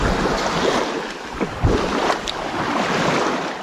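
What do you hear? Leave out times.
Wind buffeting the microphone over small waves washing onto a pebble lake shore.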